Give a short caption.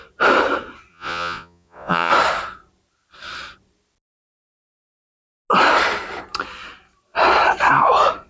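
A man breathing hard through his mouth while flexing.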